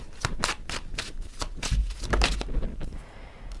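A tarot deck being shuffled in the hands: a quick run of crisp card flicks and slaps, about eight a second, that thins out and goes quiet before three seconds in.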